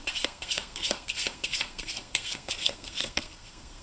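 A deck of tarot cards shuffled by hand: an irregular run of quick card slaps and rustles, several a second.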